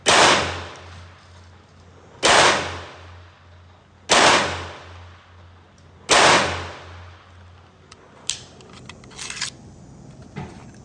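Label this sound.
pistol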